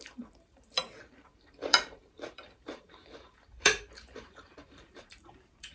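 Cutlery clinking and scraping on ceramic dinner plates while eating, in irregular sharp clicks, the loudest about one and a half and three and a half seconds in.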